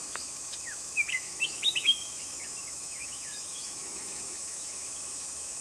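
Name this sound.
birds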